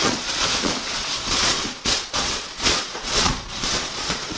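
Rustling and crinkling of packing wrap as hands dig through a shipping box, coming in several short swells.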